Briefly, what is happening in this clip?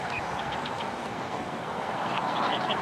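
Small birds chirping in short, quick high calls, coming in several brief runs, over a faint steady background hiss.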